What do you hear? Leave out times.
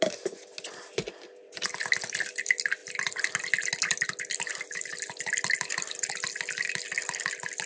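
Liquid poured from a bottle into a part-filled plastic measuring jug.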